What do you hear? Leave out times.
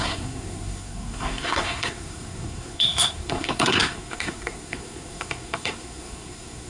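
Handling noises of spooning powder into a cup.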